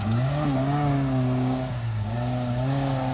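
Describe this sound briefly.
Off-road 4x4's engine revving up and down over and over under load as the vehicle works through deep mud.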